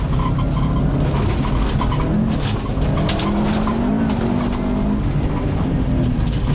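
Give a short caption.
2004 Subaru WRX STI's turbocharged flat-four engine heard from inside the cabin, running hard with revs rising and falling through the gears.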